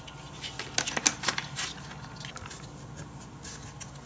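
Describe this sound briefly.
Hard plastic pieces of a Matchbox Fire Station Cliff Hanger playset being handled and fitted together: irregular clicks, clacks and snaps, some sharp.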